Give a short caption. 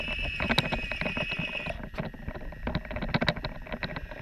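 Electric drive motor of a small radio-controlled toy submarine running, heard underwater: a steady whine over a dense crackle of clicks.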